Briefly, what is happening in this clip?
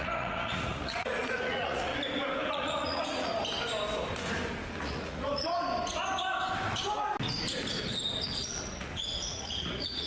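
A basketball being dribbled and bounced on a gym floor during a game, with indistinct voices of players calling out, all echoing in a large hall.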